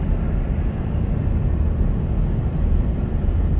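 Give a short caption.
Steady low rumble of a car driving on a wet road, heard from inside the cabin, with a hiss of tyres on the wet surface.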